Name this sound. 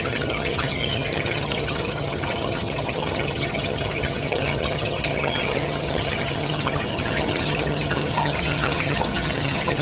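frying oil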